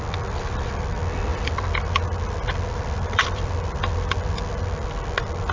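Small ticks and clicks of a screwdriver tip prying at the plastic tabs on the back cover of a 2009 Hyundai Elantra power window switch. There is one sharp click about three seconds in and a lighter one near the end, over a steady low hum.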